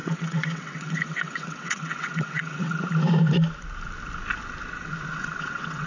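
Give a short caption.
Underwater sound picked up through a diving camera's housing.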